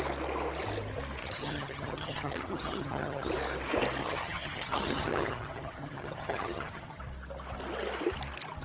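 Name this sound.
water splashing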